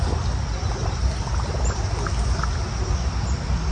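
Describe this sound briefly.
Steady high insect chirring, with low wind rumble on the microphone under it and a few faint ticks.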